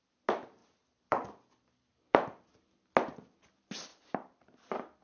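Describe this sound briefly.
Metal-tipped stiletto high heels walking on a tiled floor.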